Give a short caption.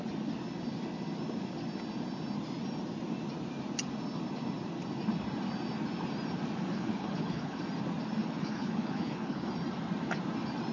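Steady road and engine noise of a moving car heard from inside the cabin, with a few faint clicks.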